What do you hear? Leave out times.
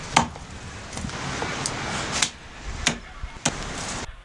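A blade chopping raw meat on a wooden chopping block: about a dozen sharp, irregularly spaced chops.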